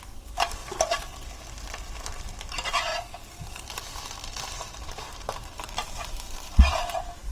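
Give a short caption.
Egg-yolk sheet sizzling in a hot nonstick frying pan while a slotted metal spatula scrapes under it and taps against the pan to turn it.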